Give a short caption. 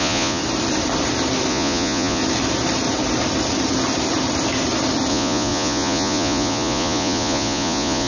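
Filet mignon steaks sizzling steadily in butter in a hot cast iron skillet as they are seared.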